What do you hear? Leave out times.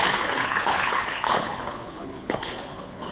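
Badminton rackets striking a shuttlecock in a large echoing sports hall.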